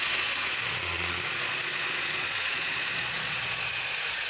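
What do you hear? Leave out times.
Corded DeWalt jigsaw cutting a wheel notch into a 3/4-inch panel: the blade runs steadily through the board.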